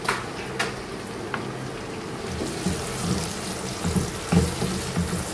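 Onions and tomatoes sizzling in hot oil in a cooking pan, with a few light clicks near the start and irregular low knocks in the second half as the hiss builds.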